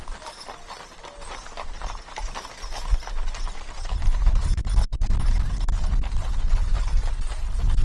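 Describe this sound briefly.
Mules' hooves clip-clopping at a walk on a paved lane as teams pull covered wagons past.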